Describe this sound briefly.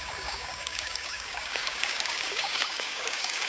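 Natural rainforest ambience: a steady hiss like trickling water, with faint scattered chirps and clicks and a few thin steady tones.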